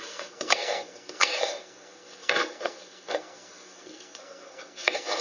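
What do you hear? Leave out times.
Kitchen knife slicing through apples and knocking on a cutting board.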